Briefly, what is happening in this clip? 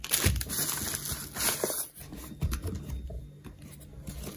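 A parcel being unpacked by hand.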